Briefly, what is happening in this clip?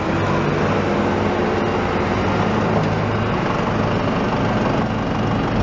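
John Deere 6420 tractor's four-cylinder turbo diesel engine running steadily.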